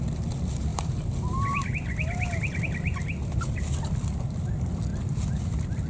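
Animal calls: two short whistled notes, then a fast run of about ten short high chirps lasting under two seconds, over a steady low rumble.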